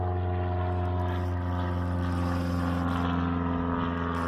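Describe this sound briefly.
Boat motor running steadily.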